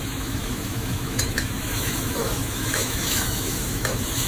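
Ginamos (salted anchovies) with tomato and garlic sizzling and bubbling in a metal frying pan, with a few light clicks and scrapes of a spatula stirring it. A steady low rumble runs underneath.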